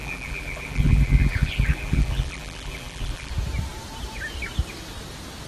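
Small birds singing: a long run of notes sliding slowly down in pitch, then scattered short chirps. Low buffeting on the microphone, strongest between about a half and two seconds in.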